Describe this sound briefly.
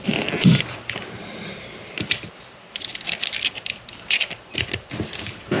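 Side-cutting pliers snipping electrical wire.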